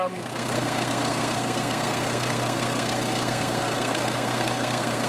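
1986 Jeep Cherokee XJ's 2.5-litre four-cylinder engine idling steadily. Its crankcase-ventilation vacuum leak has been repaired and its computer freshly reset, so the fuel trims are settling around the normal mid-point of 128.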